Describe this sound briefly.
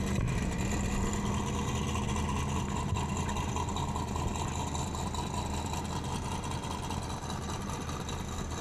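Open-exhaust speedboat engine starting up after a few knocks and running off across the water, its sound slowly falling in pitch as it pulls away.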